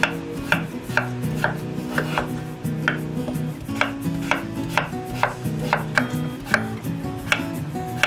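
Chef's knife chopping peeled potatoes on a wooden cutting board: sharp knocks of the blade hitting the board, about two a second and unevenly spaced.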